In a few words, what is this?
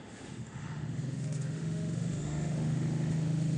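vehicle engine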